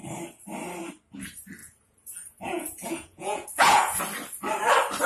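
Two dogs barking and yipping in short bursts while play-fighting, louder from about four seconds in.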